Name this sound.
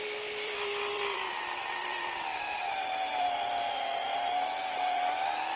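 miter saw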